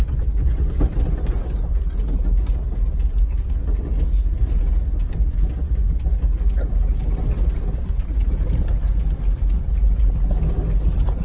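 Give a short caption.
Vehicle driving along a rough dirt trail, heard from inside the cab: a steady, loud low rumble of engine and road noise with small knocks and rattles.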